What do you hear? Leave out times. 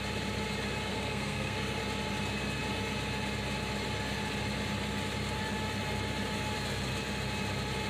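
Tractor engine running steadily while pulling and driving a round baler through a hay field, the baler's pickup and chamber turning with it; the sound holds at an even pitch and level, with a steady whine over the engine.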